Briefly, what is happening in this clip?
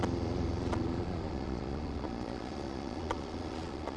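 An RBH 21-inch subwoofer playing a slow downward frequency sweep at high power: a deep hum that steps lower in pitch and gradually eases off. It is a quality-control sweep to check the enclosure for air leaks at large driver excursion. Faint scattered ticks come from a door rattling under the bass.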